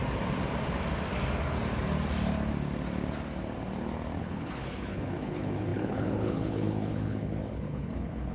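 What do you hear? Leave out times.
UD Quester GWE 370 heavy truck's diesel engine running as it pulls a loaded lowbed trailer, a steady low drone.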